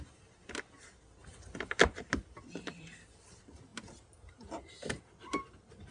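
Hands working plastic trim and lining in a car trunk: a scattering of knocks, clicks and rattles. The loudest two come about a third of a second apart, about one and a half seconds in.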